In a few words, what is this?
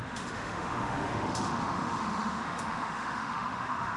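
car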